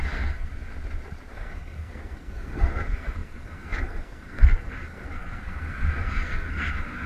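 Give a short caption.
Snowboard sliding fast over packed, tracked snow: a steady hiss and scrape of the edges, with wind rumbling on the helmet camera's microphone. A few sharper scrapes over bumps stand out.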